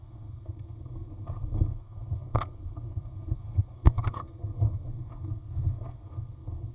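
Wind buffeting a GoPro hung beneath an Air Sled kite in flight: an uneven low rumble, with the kite's fabric flapping and snapping sharply a few times near the middle.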